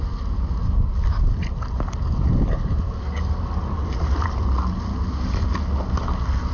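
Wind rumbling steadily on the microphone, with scattered small clicks, knocks and rustles as a knife cuts a cow's heart and lungs free from the carcass.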